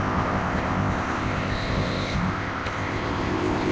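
Steady outdoor city ambience: a low rumble of distant road traffic, with no distinct events.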